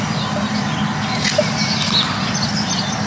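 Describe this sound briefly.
Steady low hum of an idling vehicle engine, with a few faint sharp clicks as a knife pares the bark and wood of an olive scion.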